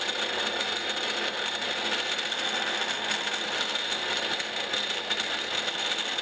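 1923 Mayer-Schmidt belt-driven pedestal grinder grinding metal held against its wheel: a steady, loud grinding noise with a high whine running through it.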